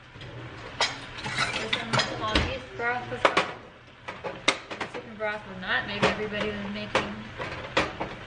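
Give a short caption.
Hand-held crank can opener clamped onto a tin can and worked, giving irregular sharp metallic clicks and clinks.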